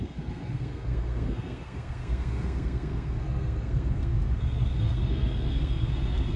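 Car driving in traffic, heard from inside the cabin: a steady low engine and road rumble.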